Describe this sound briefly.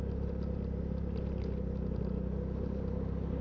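SYM Jet 4 scooter's engine running while riding, its pitch rising and falling several times as the throttle is opened and eased, over a steady rush of wind noise.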